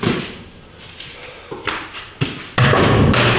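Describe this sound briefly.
Styrofoam fish boxes being tossed onto a pile: irregular thuds and scraping of foam against foam, with footsteps over debris.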